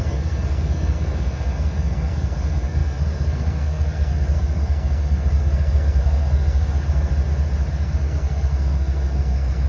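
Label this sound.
freight train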